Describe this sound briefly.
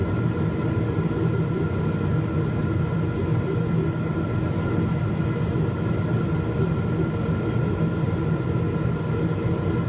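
Cabin noise inside a Boeing 777-200 airliner during its descent: a steady low rumble of the jet engines and rushing air, with a few steady high tones from the engines running over it.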